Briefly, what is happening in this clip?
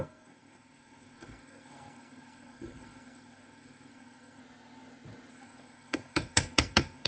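Hammer blows on the metal casing of a Zündapp KS 600 motorcycle gearbox during disassembly.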